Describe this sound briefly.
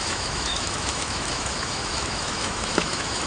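Night-time insect chorus: a steady, unbroken high trilling at two pitches, over a low hiss, with a few scattered sharp clicks.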